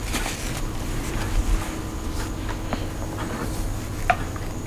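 A man chewing a mouthful of slider, with a few faint short clicks and paper-napkin rustles, over a steady low hum.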